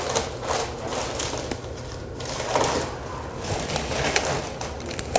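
Soft rustling and light handling noises of newspaper being gathered up, with a few short clicks near the end.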